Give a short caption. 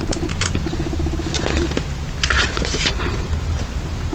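Glossy catalogue pages being turned and handled: faint, scattered paper rustles and flicks at irregular moments over a low hum.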